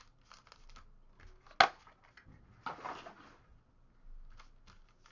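Hands handling foil-wrapped trading card packs and a metal card on a table: scattered light clicks and a short rustle, with one sharp click about two seconds in.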